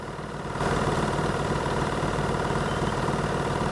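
A steady droning hum made of many held tones, stepping up in level a little under a second in and then holding.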